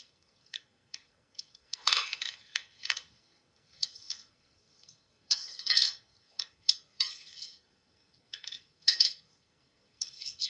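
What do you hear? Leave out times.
Metal spoons and a knife being handled and set down on a tiled floor.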